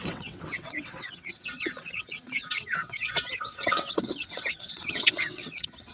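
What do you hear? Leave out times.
Young francolin chicks peeping: a steady run of short, high chirps, with scratching and rustling in dry soil and feed.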